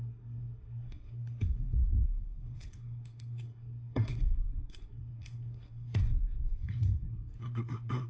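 Small metallic clicks and several louder knocks as a Penn Spinfisher 750SS spinning reel and its small parts and tools are handled on the bench, with a quick run of ticks near the end, over a steady low hum.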